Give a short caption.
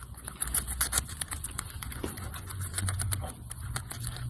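Guinea pig chewing a lettuce leaf close up: rapid, crisp crunching and nibbling clicks.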